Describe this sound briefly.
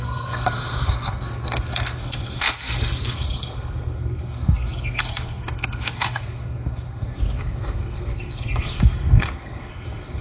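Scattered metallic clicks and clacks of a Savage 745 12-gauge auto-loading shotgun being handled and loaded.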